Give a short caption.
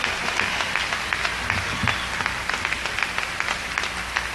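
Concert audience applauding.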